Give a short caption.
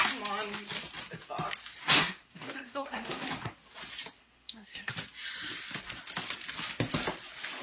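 Murmured voices and laughter mixed with repeated short clicks, knocks and crinkles of packaging being handled as a box is opened.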